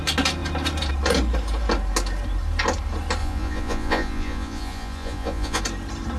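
Hands working at a car's B-pillar plastic trim panel and floor brace bar, making scattered clicks and light knocks, several times over.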